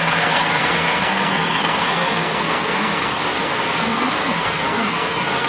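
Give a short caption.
Machine-shop vibrating table running: a loud, steady mechanical rattle over a constant motor hum.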